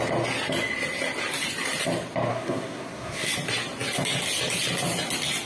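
Wire whisk beating butter and egg in a glass mixing bowl: irregular clinks and scrapes of the metal wires against the glass. Strongest at the start, thinning out around the middle, then quickening again near the end.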